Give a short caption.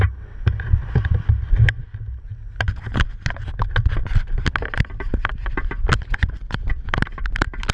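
Handling noise on a worn action camera: dense clicking, knocking and rubbing against the microphone over a low rumble.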